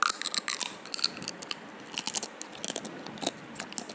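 Crab shell being cracked and crunched while eating: an irregular run of sharp cracks and crackles that starts suddenly just after the opening and goes on in quick bunches.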